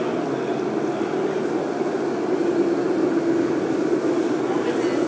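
Steady low drone of a running portable industrial dehumidifier.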